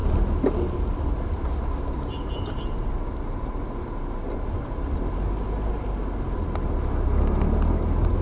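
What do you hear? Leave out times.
Steady low rumble of a car driving on a city road, heard from inside the cabin through a dashcam, with a faint steady high hum.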